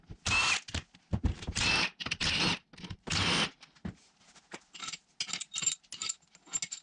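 A cordless power tool runs in four short bursts, backing out the case-half bolts of a Subaru short block. After that come light metallic clinks as the loosened bolts and tools are handled.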